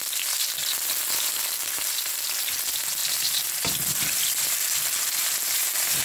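Sliced red onions sizzling in oil in a metal wok over medium heat, a steady frying hiss. From a little past the middle, a wooden spatula scrapes and stirs them around the pan.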